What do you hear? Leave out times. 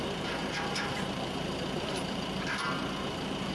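Diesel engine idling steadily, with a handful of sharp metal clanks from the steel lifting chain against the backhoe bucket.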